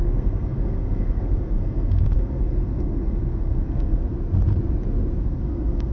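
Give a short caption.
Steady low rumble of a car's tyres and engine heard inside the cabin while driving.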